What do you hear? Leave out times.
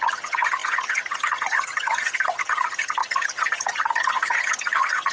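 Water trickling and gurgling among rocks: a steady, unbroken run of small drips and splashes.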